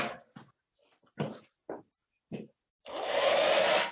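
Hair dryer blowing on a wet acrylic painting to dry it. The sound comes first in a few short, broken bursts, then runs steadily for about a second near the end before cutting off suddenly.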